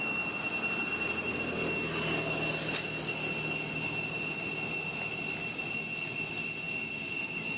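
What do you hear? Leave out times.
Steady, high-pitched insect drone, cicadas, over a rumble of outdoor background noise.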